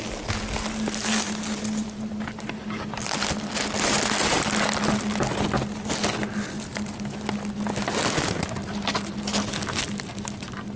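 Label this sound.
dry leaves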